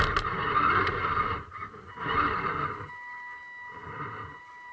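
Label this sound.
RC car motor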